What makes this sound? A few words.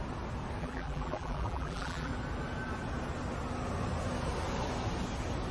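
traffic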